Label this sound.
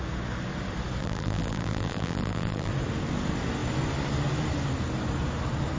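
vehicle engine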